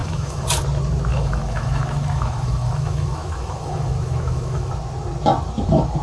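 Coconut-milk broth simmering in a wok, a steady low bubbling. A light click comes about half a second in, and a few soft knocks near the end as the wok's lid is set down.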